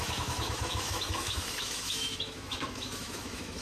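Royal Enfield single-cylinder motorcycle engine running as the bike rides up, its strong low pulsing beat dropping to a quieter steady idle about one and a half seconds in. Birds chirp in quick repeated notes throughout.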